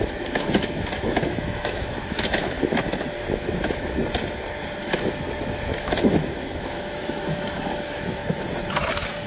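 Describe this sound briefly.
Enduro dirt bike engine running while the bike is ridden over rough off-road ground, with frequent knocks and rattles from the bike and rider jolting over the terrain.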